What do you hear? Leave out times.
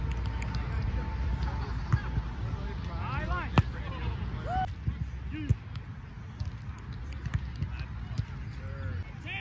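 Grass volleyball rally: sharp slaps of hands and forearms on the ball as players pass, set and hit, several times over.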